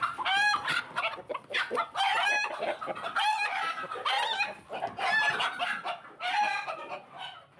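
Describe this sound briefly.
Several roosters crowing loudly, one call after another and overlapping, with clucking between; the birds are of the Indonesian pelung, Bangkok and ketawa (laughing-chicken) breeds.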